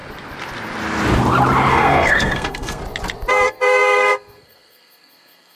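A car approaches and goes by with rising engine and tyre noise that peaks about two seconds in, then its horn sounds twice, a short beep and a longer blast. After that only faint crickets remain.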